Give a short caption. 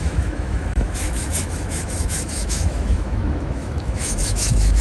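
Kitchen knife blade drawn back and forth through raw oxtail, cutting meat and fat off the tail bones, in three runs of quick scraping strokes.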